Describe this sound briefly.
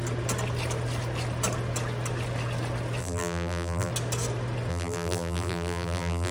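Wire whisk stirring thick, hot champurrado in a pot as the masa cooks and thickens: soft liquid sloshing with many light clicks of the whisk against the pot. Under it runs a steady low hum.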